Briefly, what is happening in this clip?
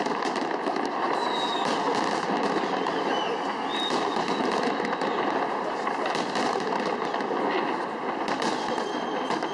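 Fireworks display: a continuous rapid barrage of cracks and bangs from aerial shells bursting overhead.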